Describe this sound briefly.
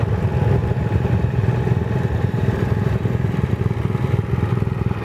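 Engines of vintage farm tractors running as they drive past one after another, among them single-axle tractors pulling trailers.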